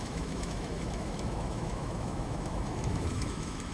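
Steady mechanical noise of rooftop refrigeration equipment running, heaviest in the low range.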